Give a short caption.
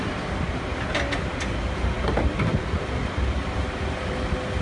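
Heavy vehicles idling with a steady hum, broken by three sharp clunks as a street litter bin and its plastic liner are handled.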